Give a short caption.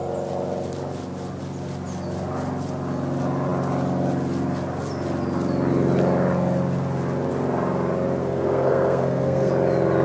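A low engine drone, swelling and fading, carries through.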